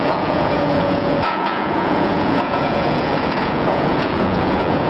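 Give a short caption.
Loud, steady machinery noise of a mobile harbour crane working as it lowers a container on its spreader.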